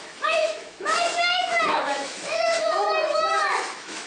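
A young child's high-pitched voice, vocalizing in long wordless calls that rise and fall, with other voices around it.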